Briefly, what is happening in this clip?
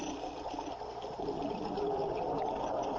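Heard underwater, the rushing, gurgling noise of scuba divers' exhaled bubbles streaming from their regulators.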